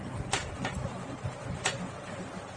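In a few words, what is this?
knitting needles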